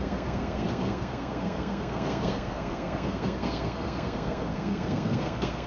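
MBTA Red Line subway car running at speed, heard from inside the car: a steady low rumble of wheels on track, with a few sharp clicks from the wheels in the second half and a brief faint high squeal about three and a half seconds in.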